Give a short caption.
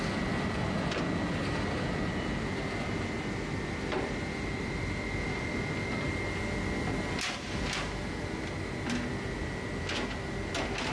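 Wire-processing machinery running as steel wire rod is pulled off a coil on a pay-off stand: a steady high whine with irregular sharp metal clanks and knocks.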